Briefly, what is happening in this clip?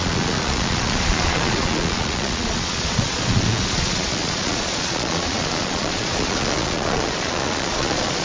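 Ocean waves washing onto a beach and strong wind blowing through palm trees.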